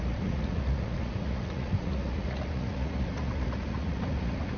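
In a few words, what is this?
car blower fan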